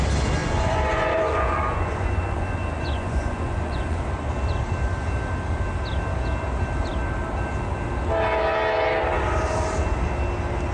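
Diesel locomotive air horn on an approaching train, sounding two blasts about seven seconds apart, the second louder, over a low rumble.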